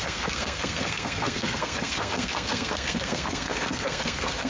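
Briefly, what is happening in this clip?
Steady rain falling, a dense patter of drops with many fine ticks.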